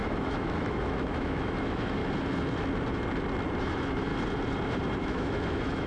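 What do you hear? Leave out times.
Kawasaki Ultra 310 jet ski's supercharged four-cylinder engine and jet pump running steadily at full throttle, holding top speed of about 108 km/h. A steady rushing noise runs under a constant engine tone.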